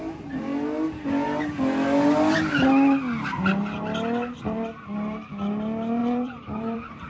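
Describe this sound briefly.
Infiniti G35 sedan doing donuts: its engine revving up and down over and over while the spinning rear tyres skid on the pavement.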